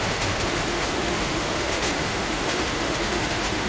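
Felt-tip marker pen writing on paper: faint strokes of the tip across the sheet as words are written out.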